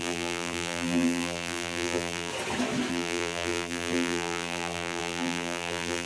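Water running steadily in a bathtub, a continuous rush.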